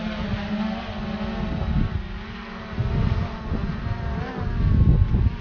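Small folding quadcopter drone's propellers spinning up and lifting it off, a steady buzzing whine of several stacked tones over a hiss. The pitch bends a little about four and a half seconds in as it climbs and hovers.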